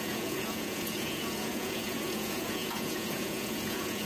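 Steady hissing background noise, with a single short click about three seconds in.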